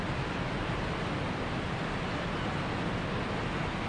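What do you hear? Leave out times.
Steady rushing noise of the flood-swollen River Swale flowing past the bridge, with wind buffeting the microphone underneath.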